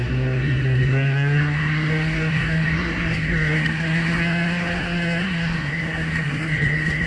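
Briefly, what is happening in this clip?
Polaris 550 snowmobile's two-stroke twin engine running under way.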